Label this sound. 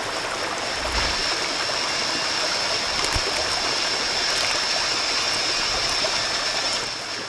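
stream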